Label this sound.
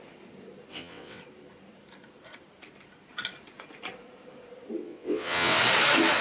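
model train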